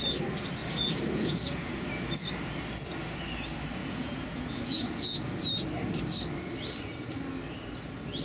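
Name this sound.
wren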